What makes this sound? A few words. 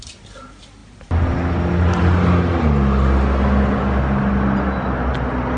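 traffic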